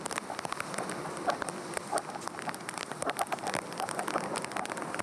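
Rain falling steadily, with a dense, irregular stream of sharp drop hits close to the microphone.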